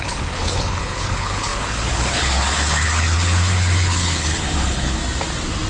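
A car driving past on the street. Its engine and tyre noise grows to a peak about two and a half to three and a half seconds in and then fades away.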